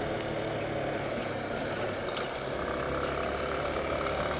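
Motorcycle engine running while being ridden, heard from the rider's seat over a steady wash of wind and road noise; the engine note shifts about halfway through.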